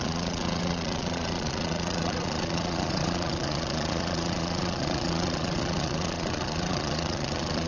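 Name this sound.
engine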